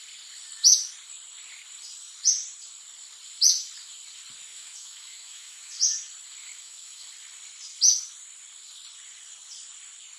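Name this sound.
bird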